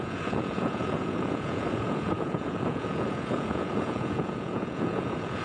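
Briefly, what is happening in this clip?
Motor scooter riding along a road: steady engine and road noise mixed with wind rushing over the microphone, with a steady high whine running under it.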